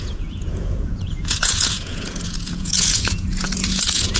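Metal treble hooks and hardware of a hard topwater plug clicking and rattling in a few short bursts, about one and a half seconds in, around three seconds and again near four seconds, as the front hook is worked out of a bass's mouth.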